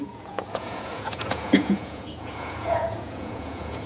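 Crickets chirring in a steady, high-pitched drone, with a few light clicks over it.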